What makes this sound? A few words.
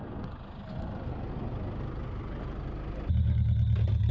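car engine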